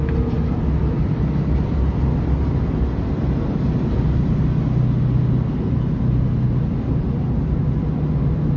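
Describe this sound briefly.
Steady engine and road noise of a vehicle driving on a highway.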